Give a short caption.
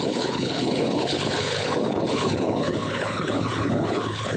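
JCB 3DX backhoe loader's diesel engine running as the machine drives along the road.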